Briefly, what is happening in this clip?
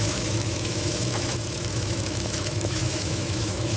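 Food being prepared in a restaurant kitchen.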